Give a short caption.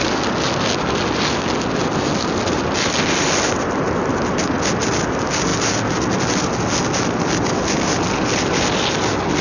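A cat purring steadily close to the microphone.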